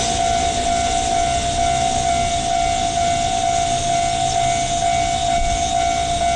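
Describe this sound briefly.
Japanese railway level-crossing alarm ringing steadily at the active crossing, over a low rumble.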